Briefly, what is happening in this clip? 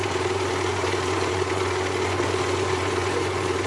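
Small pen-turning lathe's motor running with a steady hum while an ebonite pen part is hand-turned on it.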